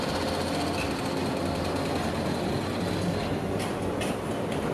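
CAT 395F hydraulic excavator's engine running under load while its bucket scrapes and crunches through broken pavement and rubble, with a couple of sharp clanks about four seconds in.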